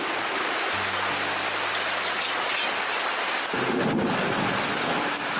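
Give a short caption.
Heavy rain falling steadily on the surroundings, an even hiss throughout.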